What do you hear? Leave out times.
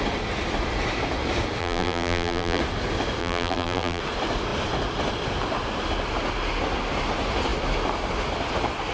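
Container freight train running past on the rails, with a steady rumble and clatter of the wagons.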